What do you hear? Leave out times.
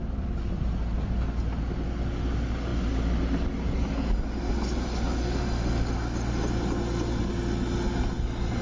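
Tata Hitachi Zaxis 140H crawler excavator's diesel engine running hard under hydraulic load as it digs soil and swings to load a tipper truck, with scattered knocks of earth and stones.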